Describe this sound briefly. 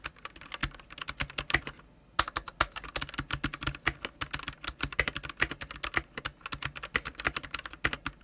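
Fast, continuous typing on a CIY X77 mechanical keyboard with its stock Jixian Brown tactile switches and stock PBT keycaps: a dense, rapid run of key clacks broken by a few brief pauses.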